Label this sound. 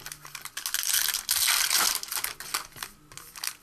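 foil wrapper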